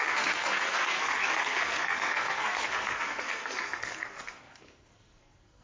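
Audience applauding, many hands clapping together; the clapping fades and dies away about four and a half seconds in.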